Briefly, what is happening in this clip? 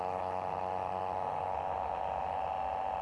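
Dragonfly SSDR microlight's engine and propeller running steadily at cruise power in flight, heard from a camera on the wing.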